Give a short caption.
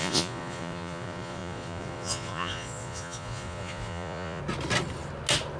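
Vinegar poured from a plastic gallon jug into a glass mason jar of crushed eggshells.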